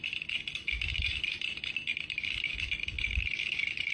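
Round ice balls swirled in a glass tumbler, clinking rapidly and continuously against the glass and each other in a steady rattling clatter.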